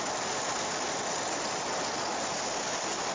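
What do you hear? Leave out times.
Steady rush of wind and drone of the engine and propeller of an ultralight flying boat in flight, loud and unchanging, with the wind buffeting the wing-mounted microphone.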